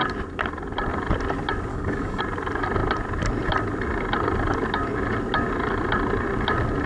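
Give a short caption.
Bicycle in motion: steady wind and tyre noise that grows louder as the bike gathers speed.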